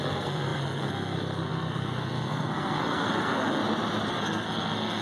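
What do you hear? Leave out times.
Steady road-traffic noise from a highway: car and truck engines and tyres passing below.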